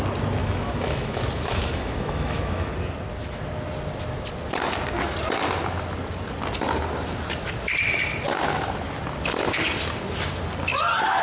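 Tennis rally: sharp racket strikes on the ball roughly once a second, over a low crowd murmur. Crowd applause swells near the end as the point finishes.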